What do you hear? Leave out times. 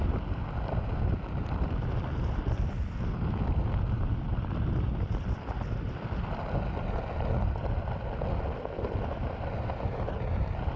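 Onewheel tyre rolling steadily over a gravel desert trail, with wind buffeting the camera microphone.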